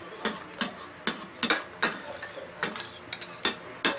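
Metal spoons clinking and scraping against ceramic rice and soup bowls while eating, with a sharp clink about every half second.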